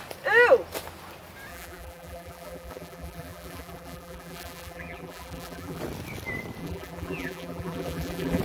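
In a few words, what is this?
rustling brush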